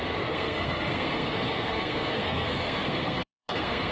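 Passenger coaches of an express train passing at speed without stopping: a steady, loud rush of wheel and rail noise. The sound cuts out completely for a moment about three and a half seconds in.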